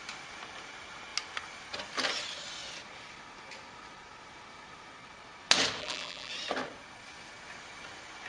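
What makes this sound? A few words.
optical drive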